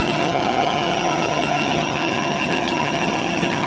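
Battery-powered Audi TT ride-on toy car driving along: its electric motor drive gives a steady whine with a slight wobble, over the crunch of its plastic wheels rolling on a gritty path.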